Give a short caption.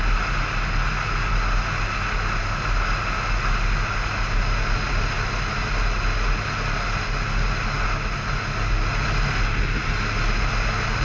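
Motorcycle cruising at a steady speed, its engine a constant drone under wind rushing over the microphone.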